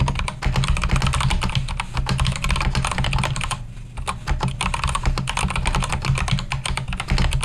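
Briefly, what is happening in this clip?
Fast, continuous typing on a Royal Kludge RK100 mechanical keyboard with Gateron Red linear switches, in its stock, not yet lubed state, with a few short pauses.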